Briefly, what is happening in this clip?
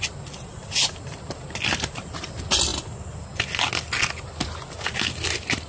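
Irregular crackling and tearing of plant material, in uneven clusters of short noises, over a steady high insect trill.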